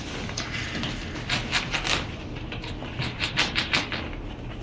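Tibetan terrier puppy playing with a soft toy: scattered short rustling scrapes and clicks, bunched about one and a half seconds in and again around three and a half seconds in, over a low steady room hum.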